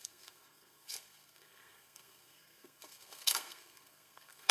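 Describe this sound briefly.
Stainless-steel trigger scoop knocking and scraping against a glass mixing bowl and clicking as its release lever sweeps the sticky oat and walnut mixture out.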